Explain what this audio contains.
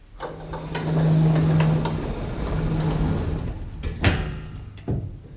Sound effects > Other mechanisms, engines, machines
Sound of elevator doors closing. Not sure what manufacturer of elevator it was. Recorded via Zoom H1n.